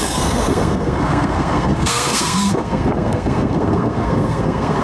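Union Pacific diesel locomotives passing close by, a steady rumble with wind buffeting the microphone. About two seconds in, a short hiss of air blows off, a sound likened to a fart.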